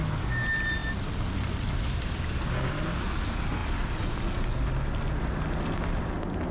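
E-bike tyres swishing over wet pavement in the rain, under a steady low rumble. A short high tone sounds once about half a second in.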